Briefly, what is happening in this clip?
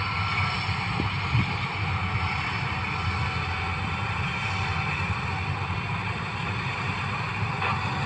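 Keong Turbo tracked rice combine harvester running steadily while harvesting, a continuous low engine drone with machinery noise that holds an even level throughout.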